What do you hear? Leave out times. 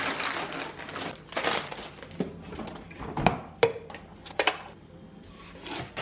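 Irregular knocks, clatter and rustling from putting a plastic blender cup down on a kitchen counter and handling bags of leafy greens to fill it.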